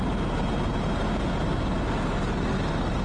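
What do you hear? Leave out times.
Helicopter engine and rotor noise heard inside the cabin: a steady, unbroken drone with a few faint, steady high whines above it.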